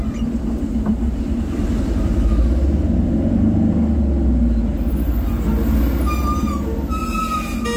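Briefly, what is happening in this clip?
Steady rumble of a moving road vehicle heard from inside, with tyre noise on a wet road.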